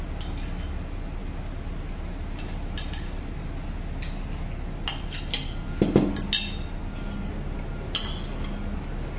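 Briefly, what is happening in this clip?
Metal spoon and fork clinking and scraping against a ceramic plate now and then.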